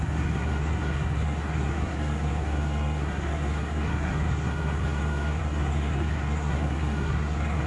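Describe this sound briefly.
Ursus tractor's diesel engine running steadily, a deep drone that holds one pitch without revving up or down.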